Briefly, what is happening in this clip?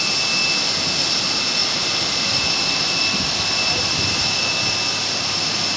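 Airbus A320's jet engines running on the ground, a steady high-pitched whine over a low hum.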